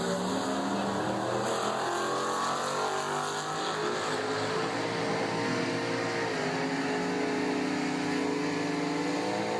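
Two drag-racing cars launching from the start line and accelerating hard down the strip, engines revving high; the pitch drops at a gear change about two-thirds of the way through, then climbs again.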